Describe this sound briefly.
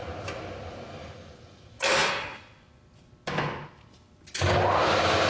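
Mori Seiki MS-1250G engine lathe headstock running.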